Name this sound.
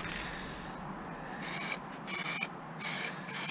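spray paint can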